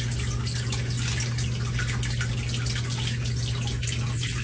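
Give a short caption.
Steady trickle of running water over a constant low hum, with faint scattered clicks.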